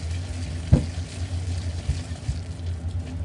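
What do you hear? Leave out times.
Hand kneading minced chicken thigh meat in a glass bowl: soft wet squelching of the meat paste.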